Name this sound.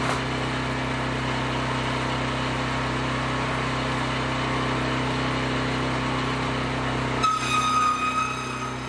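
sawmill engine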